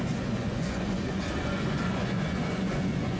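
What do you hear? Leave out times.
Freight train of boxcars rolling past close by: a steady rumble and rattle of steel wheels on the rails.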